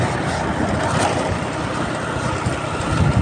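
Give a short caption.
Motorcycle riding along a road, its engine running under a heavy rush of wind buffeting the microphone in gusts.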